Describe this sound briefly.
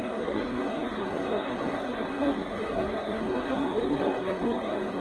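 Cars of a long HO-scale model freight train rolling past close by on the track, a steady rattle of wheels over the rails.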